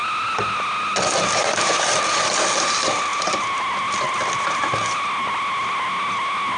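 Cardboard cocoa box being handled: a cluster of rustles, scrapes and clicks starting about half a second in and lasting about two seconds, then a few faint clicks, over a steady high-pitched whine.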